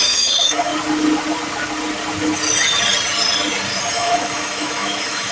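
ASSAB 88 steel chopper blade held against a spinning sharpening wheel on a motor-driven spindle, over the steady hum of the motor. The high hiss of steel on the wheel stops under a second in and comes back more softly about two and a half seconds in.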